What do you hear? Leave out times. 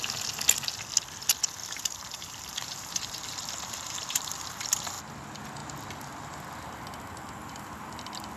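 Eggs frying in hot fat in a metal tin over a campfire: a steady sizzle with sharp pops and crackles of spitting fat.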